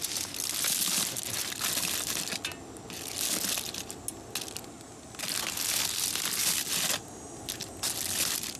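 Aluminium foil packets of fish crinkling as they are handled with metal tongs on a grill rack, in several separate bursts of rustling.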